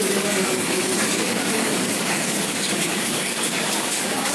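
Cloth rustling as a sewn skirt and its lining are bunched and turned right side out by hand, over a steady hiss.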